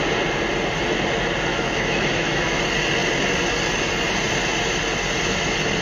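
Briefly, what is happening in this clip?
Steady city street traffic noise, an even rush with no distinct events.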